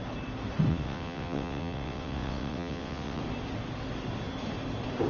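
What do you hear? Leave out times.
Steady low room hum and rumble.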